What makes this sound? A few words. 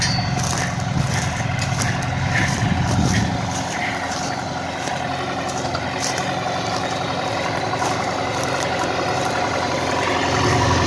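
tractor engine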